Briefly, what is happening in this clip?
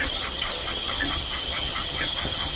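Retrol model steam beam engine running steadily. Its boiler hisses continuously, with a regular light ticking beat from the engine.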